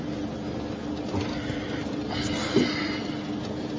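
Steady background noise with a constant low hum, and one short knock nearly three seconds in.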